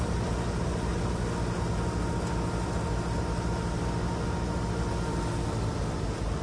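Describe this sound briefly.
Al-Ghazi tractor engine running steadily, driving a thresher through its PTO shaft while mustard stalks are fed into the threshing drum.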